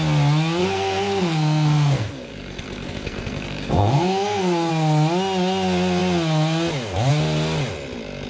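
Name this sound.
chainsaw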